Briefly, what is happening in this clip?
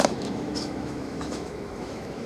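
Sealed cardboard trading-card boxes being picked up, shuffled and set down on a table.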